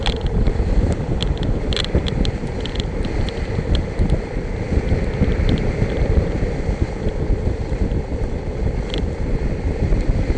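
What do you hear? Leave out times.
Kite buggy rolling over beach sand: heavy wind buffeting the microphone over a low rumble from the wheels. Scattered clicks and rattles run throughout.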